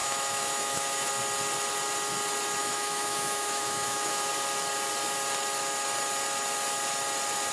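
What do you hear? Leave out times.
Simoniz 1800 PSI electric pressure washer running continuously: the hiss of its water jet blasting dirt off concrete, with a steady hum of several fixed tones from the motor and pump.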